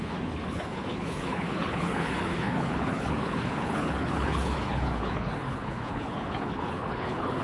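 Steady rumble of city street traffic, with a deeper rumble swelling briefly about four seconds in.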